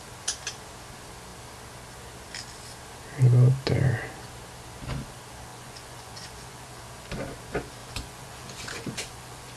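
Scattered light clicks and taps of carbon-fibre frame plates, screws and a screwdriver being handled during assembly, with a short vocal murmur about three and a half seconds in.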